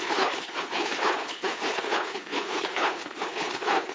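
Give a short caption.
Hailstones clattering and crackling on a taut trampoline mat as a person bounces on it. The ice rattles up in a dense spray of clicks that swells with each bounce.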